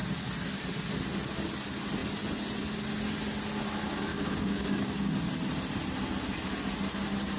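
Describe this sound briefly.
Steady high-pitched drone of insects singing outdoors.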